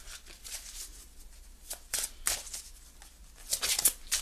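Oracle cards from a Mary, Queen of the Angels deck being shuffled and handled: soft, scattered papery flicks and rustles, more of them near the end.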